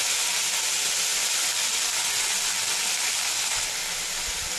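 Freshly added chopped punko greens sizzling in hot oil in a kadai. A steady hiss that eases a little about four seconds in.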